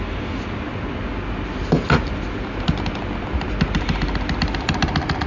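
Two sharp clicks about one and a half seconds in, then the scroll wheel of a Logitech MX Anywhere 3S mouse being rolled, giving a fast run of fine ticks, over a steady low hum.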